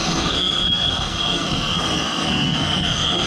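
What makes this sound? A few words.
angle grinder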